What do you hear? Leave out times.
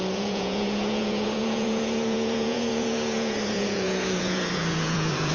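Turbocharged diesel pickup pulling a weight sled under full power. The engine note climbs and holds under heavy load, with a turbocharger whistle rising very high.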